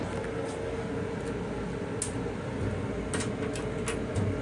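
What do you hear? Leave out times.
Steady hum and rush of an LIRR M7 electric railcar's ventilation and running noise inside the car's small restroom, with a steady mid-pitched hum tone. A few sharp ticks sound at irregular moments.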